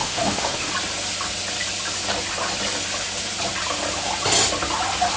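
Kitchen tap running a steady stream of cold water onto freshly blanched stinging nettles in a plastic colander, draining through into a basin of water in the sink. There is a brief louder rush of water near the end.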